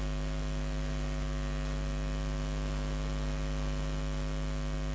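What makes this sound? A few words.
mains hum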